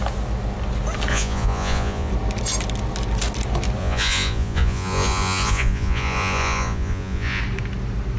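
A steady low hum from the air-conditioning equipment, with scattered clicks and rustles of handling close to the microphone, and a few short breathy hisses about four and five seconds in.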